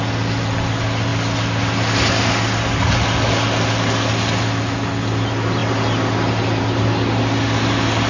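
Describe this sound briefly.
Beach ambience of ocean surf and gusty wind on the microphone.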